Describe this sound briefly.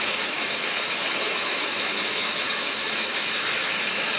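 Flow abrasive waterjet cutting head cutting through 80 mm thick glass: a loud, steady hiss of the high-pressure jet and spray, unbroken throughout.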